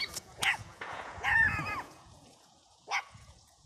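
Dog barking several times in short, separate barks, with a longer wavering yelp about one and a half seconds in.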